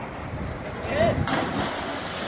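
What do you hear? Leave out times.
Wind on the microphone over sea surf at the foot of a cliff.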